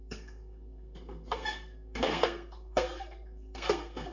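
Metal serving spoon clinking and scraping against cooking pots and a plate while food is dished up, about five separate clinks and scrapes.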